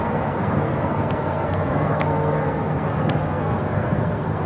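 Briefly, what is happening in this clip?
Steady outdoor background hum of vehicle noise, with a low drone and a few faint ticks.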